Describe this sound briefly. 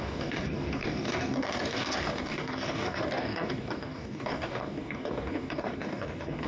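Storm wind driving rain against a window pane.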